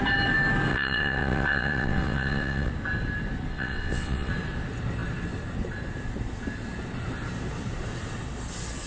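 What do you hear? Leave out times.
A train approaching and passing.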